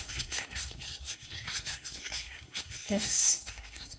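Rubber-gloved hands kneading and rounding a ball of bread dough in a glass bowl: irregular squishing and rubbing strokes, with a short vocal sound about three seconds in.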